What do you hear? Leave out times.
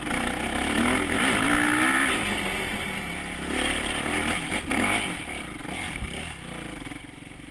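Dirt bike engine running under a rider on a trail, revving up and down.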